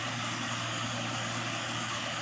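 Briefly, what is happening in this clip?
LiuGong motor grader's diesel engine running steadily as the grader works its blade through wet mud, growing gradually louder as it draws near.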